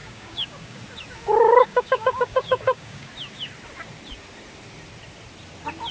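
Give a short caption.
A flock of chickens clucking and calling.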